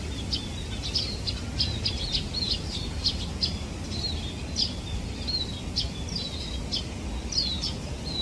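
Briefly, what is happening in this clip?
A flock of scaly-breasted munias calling together, with many short, high chirps overlapping in a busy chatter. Under them is a steady low background rumble.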